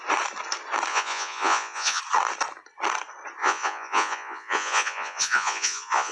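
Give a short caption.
Shaved ice crunching between the teeth as big mouthfuls are chewed.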